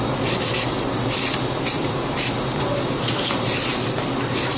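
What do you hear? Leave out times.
Felt-tip marker drawn across a large sheet of paper in lettering strokes.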